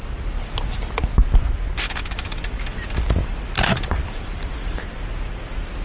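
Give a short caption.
A DSLR camera being handled and fired close to the microphone.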